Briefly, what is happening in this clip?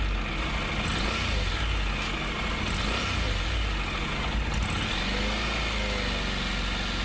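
Honda NC700S's 670 cc parallel-twin engine idling steadily.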